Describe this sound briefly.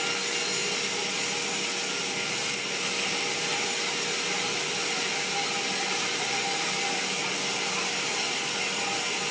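HB 800H vertical band saw ripping a wooden board lengthways as it is fed past the blade: a steady, loud hiss of the blade through the wood over a steady machine hum.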